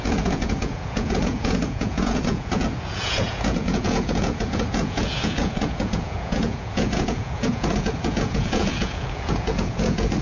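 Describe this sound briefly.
Kerala temple fireworks (vedikettu) in a continuous rapid barrage of firecracker bangs, coming too fast to count and without a break.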